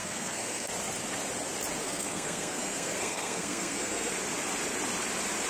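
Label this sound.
stream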